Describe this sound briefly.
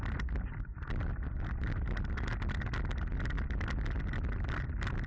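Mountain bike rolling fast over loose rocks and gravel: a constant loud clatter and rattle of tyres and bike over stones, with heavy wind rumble on the microphone.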